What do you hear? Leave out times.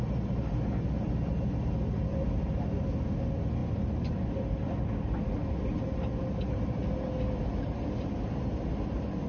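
Peterbilt semi tractor cruising at highway speed, heard from inside the cab: a steady drone of the diesel engine and tyre and road noise.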